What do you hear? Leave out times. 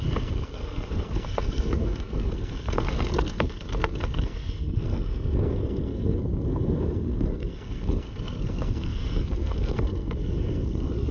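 Mountain bike riding down a rocky trail: wind buffeting the camera microphone over the rumble of the tyres, with a steady scatter of clicks and rattles from the bike over the bumps.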